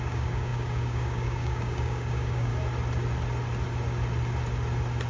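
Steady low background hum with a few faint clicks scattered through it.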